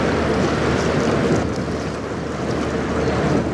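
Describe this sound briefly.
Wind buffeting the microphone over choppy river water, with a low steady rumble underneath from a passing Great Lakes bulk freighter.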